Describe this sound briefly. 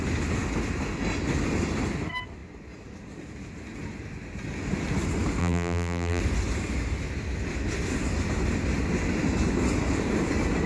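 Freight train cars rolling past close by.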